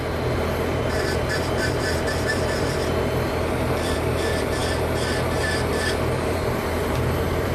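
Electric nail drill running steadily while its small bit grinds around the cuticle of a nail in short, rapid repeated passes, easing off near the end.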